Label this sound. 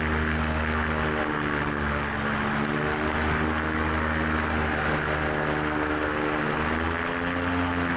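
aircraft engine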